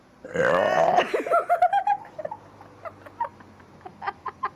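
A loud, deliberate burp about half a second in, then a boy laughing hard in quick rising bursts that break up into scattered giggles.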